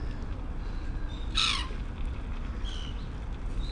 Haldenstrasse, Luzern, Schweiz - Seepromenade Vierwaldstättersee Luzern
Sunday Morning, Vierwaldstättersee Promenade